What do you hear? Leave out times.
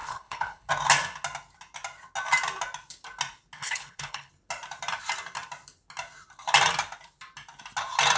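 Thin rolling pin working papad dough on a small legged rolling board: a quick, irregular run of knocking and scraping strokes as the pin and board clatter against each other and the counter.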